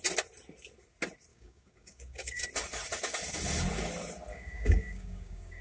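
Low vehicle rumble heard from inside a car, with a hiss that swells and then stops about two-thirds of the way through. A few knocks early on, a thump near the end, and a faint short high beep repeated three times.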